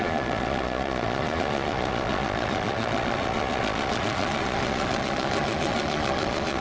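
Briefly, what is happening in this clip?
Diesel engine of a four-axle diesel-electric road-switcher locomotive running steadily with a low, pulsing throb as it works slowly through a rail yard.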